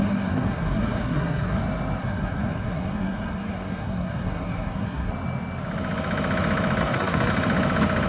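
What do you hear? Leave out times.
Hydrema 912 dump truck's diesel engine running.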